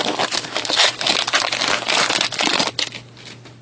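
Foil-lined wrapper of a 2013-14 Upper Deck Team Canada hockey card pack being torn open and crinkled by hand, a dense run of crackles that stops about three seconds in.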